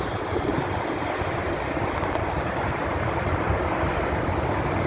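A tram running on its rails, giving a steady rolling rumble.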